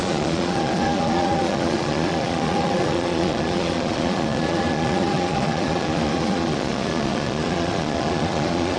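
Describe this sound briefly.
Forging-line machinery running with a steady hum and several steady tones.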